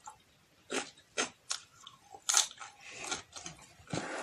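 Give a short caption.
Biting and chewing a crisp lettuce-leaf wrap filled with tuna.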